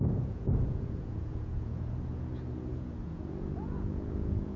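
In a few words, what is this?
fireworks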